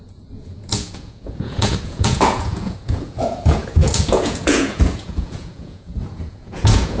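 Kitchen cabinet doors and drawer knobs knocking and clicking as toddlers pull and slap at them, in scattered irregular knocks that get louder and closer together near the end.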